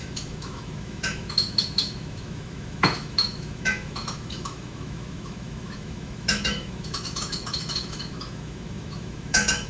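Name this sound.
spoon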